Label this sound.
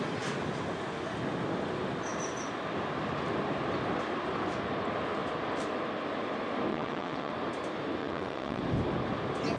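jet airliner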